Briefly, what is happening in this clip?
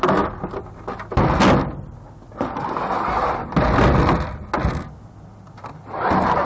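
Plastic back housing of a CRT computer monitor being knocked loose and pulled off.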